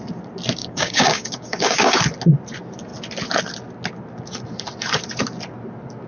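Foil wrapper of a football trading-card pack crinkling and tearing as it is opened by hand, in short irregular bursts with brief pauses between them.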